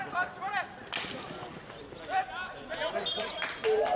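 A single sharp crack about a second in: a field hockey stick striking the ball on an artificial-turf pitch. Players' shouts come before and after it.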